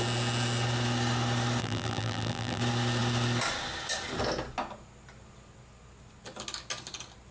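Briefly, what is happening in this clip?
Powered drilling machine running a twist drill bit into a solid copper block.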